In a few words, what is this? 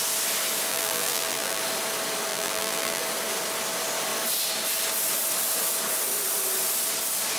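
coolant spray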